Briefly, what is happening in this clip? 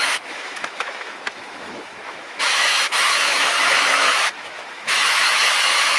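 A car's brake disc being scrubbed clean by hand: three long spells of rasping scrubbing with short pauses between.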